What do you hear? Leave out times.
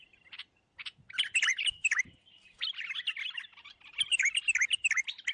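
Bulbul singing.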